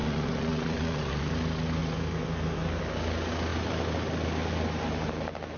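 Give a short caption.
Bell 429 twin-turbine helicopter approaching and descending close overhead: steady turbine whine and rotor beat, its tones drifting in pitch as it comes nearer.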